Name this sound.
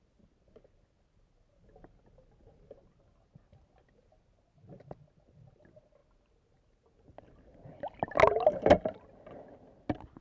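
water splashing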